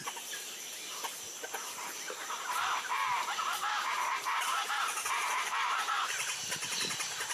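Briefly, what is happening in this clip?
Birds calling in the trees over a fast, steady, high-pitched pulsing chatter.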